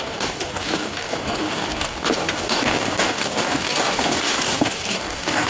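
Armoured fighters clashing in a 5v5 buhurt melee: rapid, irregular metallic impacts of weapons striking steel armour and shields, growing denser and louder after about two seconds.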